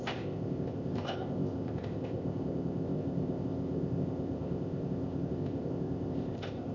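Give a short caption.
A propane forge burner runs with a steady roar.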